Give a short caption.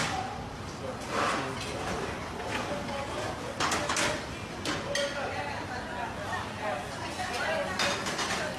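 Busy commercial kitchen: dishes, plates and metal pans clinking and clattering again and again, with several louder clatters, over background voices and a steady low hum.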